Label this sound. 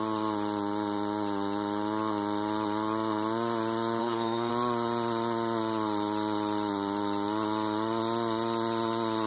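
chainsaw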